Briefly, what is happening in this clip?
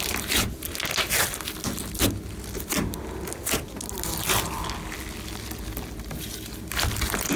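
Thick glossy slime mixed with clay being stretched, folded and pressed by hand, giving irregular sticky crackles and pops.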